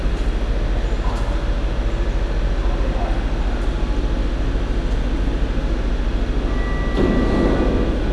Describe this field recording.
Saturday morning, almost no one on the platform, only trains, announcements and pigeons, iPhone 11 Sennheiser Ambeo Smart